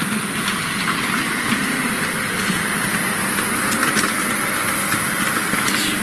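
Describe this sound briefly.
H0-scale model tram running on layout track: the steady whirr of its small motor and wheels, with a few scattered clicks.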